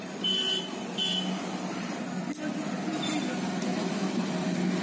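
Small bench-work sounds of tweezers fitting a component into a TV power-supply circuit board: a sharp click about two and a half seconds in, over a steady low hum. Two short high beeps come before it, within the first second and a half.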